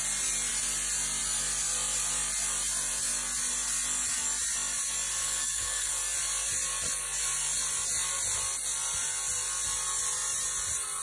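Trennjaeger UNI 9 grating saw, driven by its 37 kW Powerdrive system, running its saw blade at high speed lengthwise through steel grating, throwing sparks. A steady, high-pitched cutting noise.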